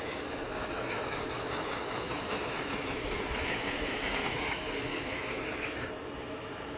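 Dry-steam cleaner gun blowing a jet of steam onto a car's paint, a loud steady hiss that cuts off sharply about five and a half seconds in. A quieter steady noise carries on after it.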